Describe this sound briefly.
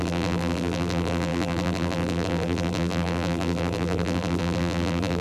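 Sewing machine running steadily as it stitches leather, with a fast even stitching rhythm over a motor hum.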